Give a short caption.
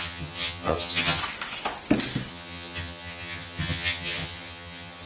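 A cat moving about on a ceramic tile floor.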